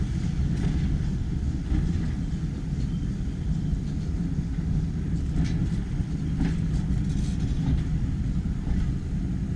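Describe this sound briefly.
Railway passenger coaches rolling past at low speed: a steady rumble of wheels on rails, with a few irregular clicks from the wheels and running gear.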